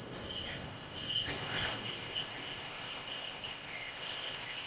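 Night insects: crickets chirping in quick repeated pulses, then a steady high-pitched insect drone that comes in abruptly about one and a half seconds in.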